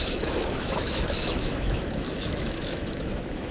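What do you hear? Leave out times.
Steady rush of wind buffeting the microphone over the sound of moving water, with no clear separate events.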